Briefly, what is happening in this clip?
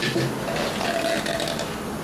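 Plastic flameless ration heater bag being handled, giving faint scattered crinkles, rustles and soft clicks.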